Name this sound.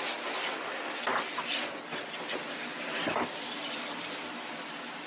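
water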